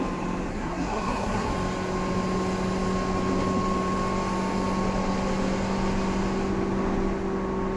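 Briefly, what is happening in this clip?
Tobu 9000 series electric commuter train running at speed, heard from inside the car: a steady rumble of wheels on rail under motor and gear whine whose pitch shifts slowly.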